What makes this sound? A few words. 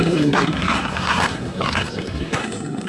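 footsteps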